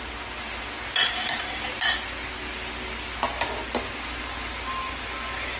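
A metal slotted spoon clinking against a pot while boiled dumplings are scooped out: three sharp clinks a little over half a second in, then three lighter ones about three to three and a half seconds in, over the steady hiss of the boiling water.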